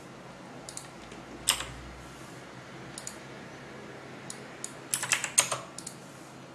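Computer keyboard keys clicking: a few scattered keystrokes, then a quick burst of typing about four and a half seconds in, as a value is entered into a field.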